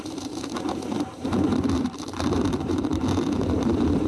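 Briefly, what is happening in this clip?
Steady riding noise from a vehicle descending a mountain road: a continuous low drone with rushing wind and road noise.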